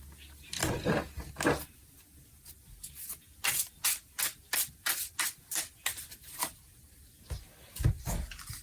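Tarot deck being shuffled by hand: a run of about nine quick, sharp card snaps, about three a second, then a couple of low thumps about eight seconds in as the deck is set down on the wooden table.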